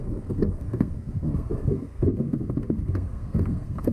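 Wind rumbling on the microphone aboard a boat, with a few sharp knocks as a slippery mahi-mahi is grabbed while it flops on the deck.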